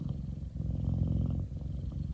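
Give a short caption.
F2 Savannah cat purring.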